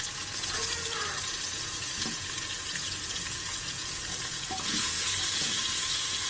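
Spices frying in oil in a pressure cooker pot, sizzling steadily while being stirred with a wooden spatula; the sizzle grows louder about four and a half seconds in.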